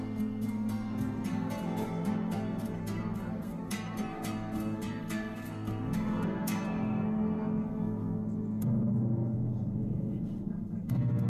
piano strings played with sticks in an open living space constructed by rolf tepel. nearby a martial arts group rehearsing movements
soundmap nrw - social ambiences and topographic field recordings